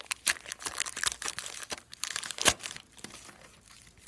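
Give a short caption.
Thin plastic zip-lock bags crinkling and crackling in dense bursts as modelling clay is squeezed and peeled out of them; after a quieter stretch, a few short sharp rips.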